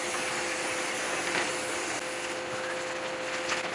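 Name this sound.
spray can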